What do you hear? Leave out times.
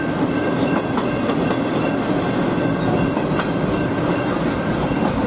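Double-stack intermodal freight cars rolling steadily past at a grade crossing, a continuous rumble of steel wheels on rail with frequent sharp clicks as the wheels pass over joints, and a thin steady high tone running underneath.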